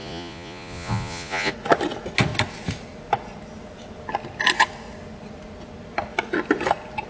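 Light clicks and clinks of miniature ceramic bowls and dishes being picked up and set down on wood, in scattered clusters, the loudest about two seconds in.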